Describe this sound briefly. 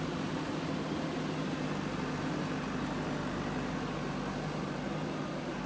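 JCB backhoe loader's diesel engine running steadily while its backhoe arm digs and dumps soil.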